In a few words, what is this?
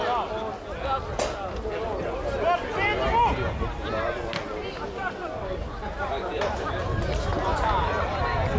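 football kick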